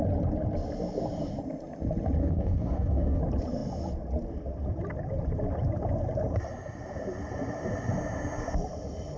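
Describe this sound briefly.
Scuba diver breathing through a regulator underwater.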